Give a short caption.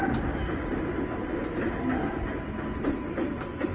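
R188 subway train running between stations, heard from aboard: a steady rumble of wheels on rail with frequent clicks over rail joints.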